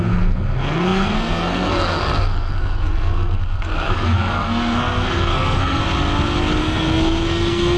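Procharged 3.7 L V6 Ford Mustang accelerating hard at full throttle down a drag strip. The engine note climbs, drops at a gear change about three and a half seconds in, then climbs slowly again with a higher whine rising alongside it. This is a pass on which the car wheel hopped violently all through second gear.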